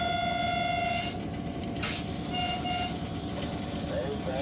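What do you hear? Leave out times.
Diesel locomotive horn sounding a series of single-note blasts, mostly short.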